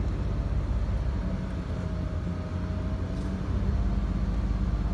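2005 Ford Five Hundred's 3.0-litre V6 engine running, heard from inside the cabin as a steady low hum, with a faint high whine over it.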